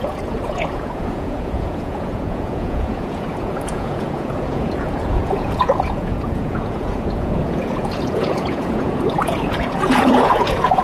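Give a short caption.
Calm Mediterranean sea water lapping and gurgling among shoreline rocks, with small irregular splashes.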